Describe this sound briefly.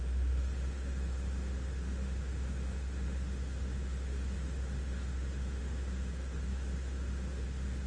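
Airliner cabin noise: a steady hiss of engines and air flow.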